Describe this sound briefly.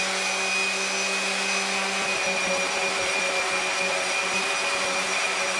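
Random orbital sander with a vacuum dust extractor hooked to it, sanding wooden drum hoops.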